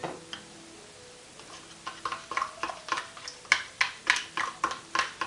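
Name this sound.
spoon stirring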